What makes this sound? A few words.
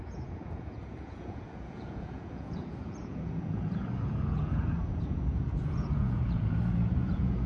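vehicle engine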